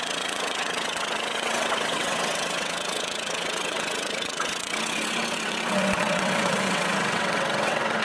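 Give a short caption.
Small International Harvester garden tractor engine running hard under load as it drags a weight sled in a stock-class tractor pull. The engine note stays loud and steady, wavering slightly in pitch.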